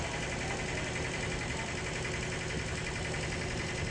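Diesel engine of heavy construction machinery idling steadily, a continuous low rumble.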